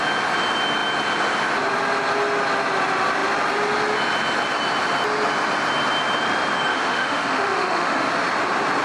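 Steady, loud industrial background noise in a large hangar: an even hiss of machinery and ventilation, with faint high tones that come and go.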